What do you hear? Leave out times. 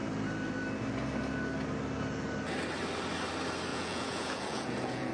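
Diesel engines of heavy construction machinery, a wheeled excavator and a compact track loader, running steadily. Backup alarms beep in short runs several times.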